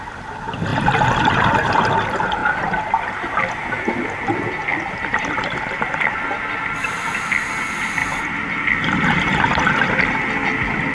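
Underwater gurgling and rushing of scuba exhaust bubbles, with scattered clicks and crackles in the water. It swells about a second in and surges again near the end.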